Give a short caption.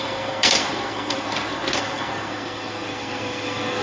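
Irish Rail 071 Class diesel locomotive standing at the platform with its engine idling in a steady hum.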